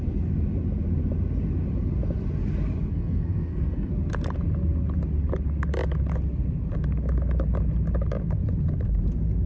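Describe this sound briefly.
A car driving, with a steady low rumble of engine and road noise.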